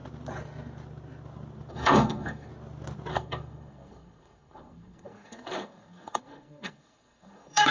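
Hand tools being handled under a car's front suspension: a series of sharp metal clanks and knocks, the loudest about two seconds in and a clattering pair near the end. A steady low hum in the background stops about four seconds in.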